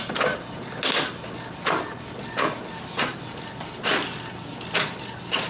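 Brother MFC-J1012dw inkjet printer printing a page: its print mechanism makes a run of short mechanical swishes and clicks, about one every half second to second, over a faint steady hum.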